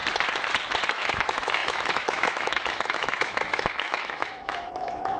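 Audience applauding, a dense patter of many hands that stops about four and a half seconds in. A single held tone then comes in, rising slightly, near the end.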